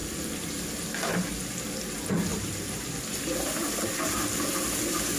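Chopped onions frying gently in a little oil in an aluminium pot, with a wooden spoon stirring them. A sharp knock about two seconds in stands out over the steady sizzle.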